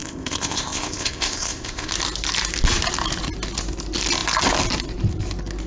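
Wrapper of a Panini Optic basketball card pack crinkling and tearing as it is ripped open by hand, with a sharp snap about two and a half seconds in. The crinkling stops about four and a half seconds in.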